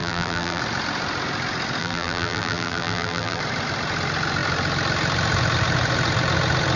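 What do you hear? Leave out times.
2010 Ram 2500's 6.7-liter Cummins inline-six turbo diesel idling steadily, heard close up from the open engine bay.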